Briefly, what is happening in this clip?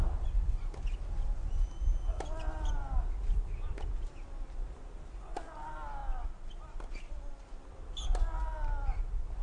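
Tennis rally.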